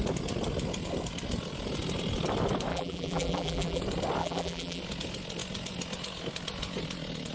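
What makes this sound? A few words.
chainsaw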